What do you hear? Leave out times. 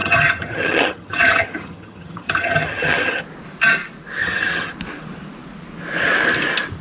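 Socket ratchet clicking in short repeated bouts while the 14 mm bolts of an NP435 transmission's countershaft rear bearing retainer are backed out.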